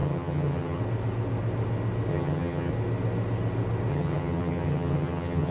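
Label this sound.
ship engine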